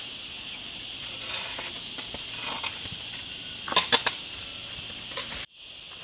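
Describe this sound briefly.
Steady chorus of forest insects, a shrill buzzing held on several high pitches.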